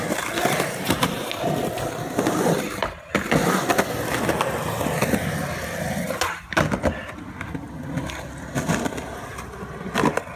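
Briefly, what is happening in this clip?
Skateboard wheels rolling on concrete.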